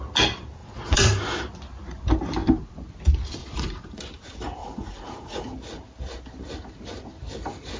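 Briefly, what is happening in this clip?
Screwdriver and loose metal parts being handled: a string of sharp clicks and knocks.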